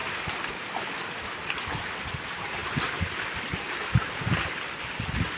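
Small rocky stream running over stones, a steady babbling rush of water, with scattered soft low bumps.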